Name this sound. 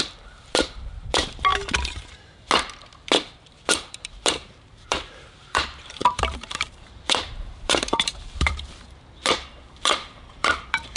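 batoning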